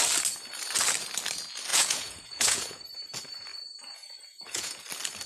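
Footsteps crunching through dry leaf litter and twigs, about one step a second, louder for the first three seconds and softer after that.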